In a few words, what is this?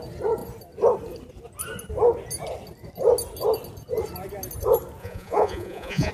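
dog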